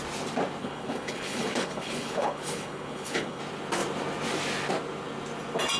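A series of light knocks and clicks from kitchen items being handled, about one a second, each short and sharp.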